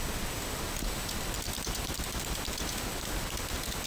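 Computer keyboard typing: irregular, quiet key clicks as a command is typed.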